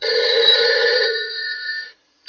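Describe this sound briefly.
Novelty chameleon telephone ringing.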